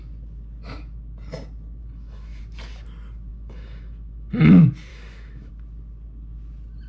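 A young man's short, sharp breaths and gasps as he reacts with disgust to a bite of gooey deep-fried banana. About four and a half seconds in comes one loud, brief vocal outburst.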